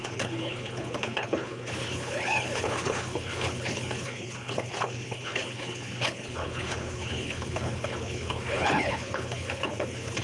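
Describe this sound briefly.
Automated robotic assembly cell running: a steady machine hum with repeated sharp clicks and clacks from its pneumatic grippers and cylinders, and indistinct voices underneath.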